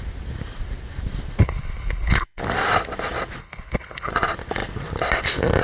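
Irregular crunching footsteps in snow, close to the microphone. A sharp click with a brief dropout to silence comes about two and a half seconds in, and another single click a little after five seconds.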